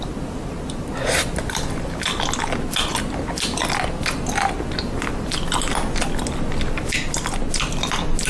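A person chewing raw seafood (mullet sashimi and shellfish) with wet, crunchy mouth clicks coming irregularly several times a second.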